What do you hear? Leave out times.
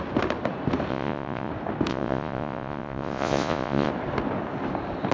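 Many fireworks going off at once: irregular sharp bangs and crackles of bursting shells and firecrackers over a steady din of further-off ones.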